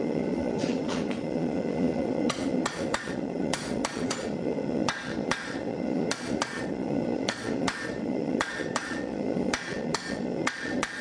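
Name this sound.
hammer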